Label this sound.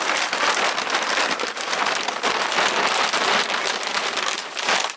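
rustling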